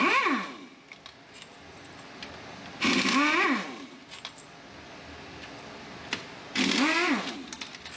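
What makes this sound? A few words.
power tool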